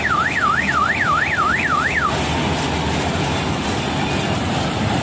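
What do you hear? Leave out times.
Combine harvester running steadily while working the crop: a constant, loud din of engine and threshing machinery.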